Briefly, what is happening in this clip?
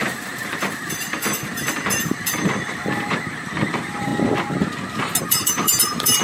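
Kiddie fire-truck ride turning.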